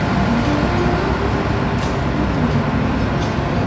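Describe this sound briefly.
Steady low rumbling noise, with faint wavering tones above it.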